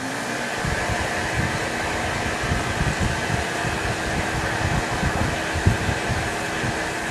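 Vintage Hoover Portable 2120 vacuum cleaner switched on just after the start, its motor spinning up within about a second and then running steadily. Rushing air with a steady hum underneath as the hose wand draws across a car mat.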